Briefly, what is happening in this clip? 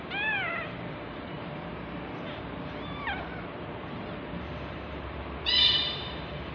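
A cat mewing: four short, high meows, each rising and falling in pitch.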